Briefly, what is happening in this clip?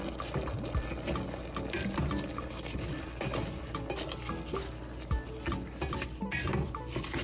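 Plastic spatula stirring rice into chicken and sauce in a multicooker's inner pot: irregular scraping and clicking against the pot.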